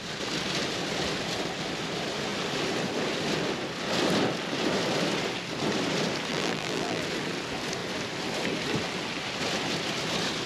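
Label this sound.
rain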